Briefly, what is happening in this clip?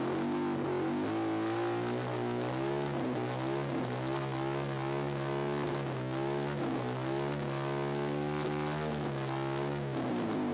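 1980 Yamaha SR250's single-cylinder four-stroke engine running just after a cold start.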